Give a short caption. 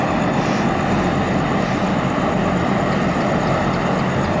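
Steady low diesel rumble of a harbour tug working against the hull of a large container ship during berthing, heard across the water.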